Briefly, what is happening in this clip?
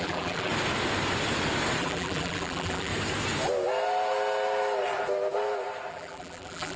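Heritage passenger carriages of a steam-hauled train rolling slowly past, wheels clacking on the rails over a steady low hum.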